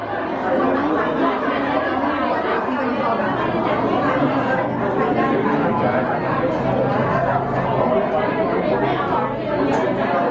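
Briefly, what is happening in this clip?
Steady hubbub of many people talking at once in a large hall, overlapping conversations with no single voice standing out.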